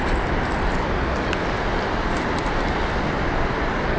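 Steady roar of fast water churning through the dam spillway tailwater.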